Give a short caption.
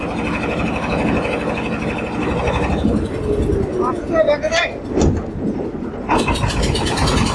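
Small boat engine running steadily.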